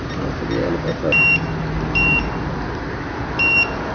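Handheld card payment terminal (Geidea, mada) beeping three times during a card payment: short high beeps about a second apart, the last as the card is placed on it.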